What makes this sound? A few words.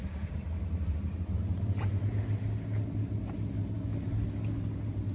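motorboat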